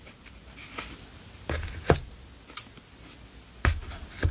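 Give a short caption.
Paper memo pads and plastic-sleeved stationery handled on a wooden desk: irregular paper rustles with soft taps and thuds as pads are shuffled and set down.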